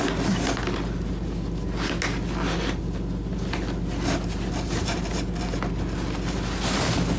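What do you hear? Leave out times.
Soft rustling of a fabric dust bag being handled while its drawstring cord is pulled and untied.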